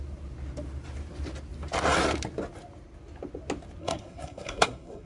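Handling noise from a TV's LCD panel and frame being worked into place: a brief scraping rustle a little past one and a half seconds in, then a few sharp clicks and taps near the end.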